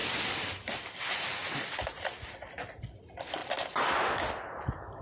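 A few sharp clicks and taps of handling at the bench. Then, about four seconds in, a single loud gunshot from elsewhere on the range, with an echoing tail that fades over a second or so.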